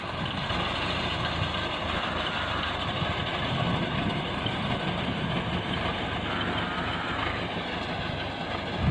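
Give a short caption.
Tractor engine running as it works a sorghum field with a rear-mounted cutter.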